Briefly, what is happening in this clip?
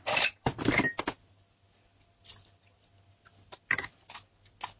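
Stainless steel moka pot parts handled on a steel sink.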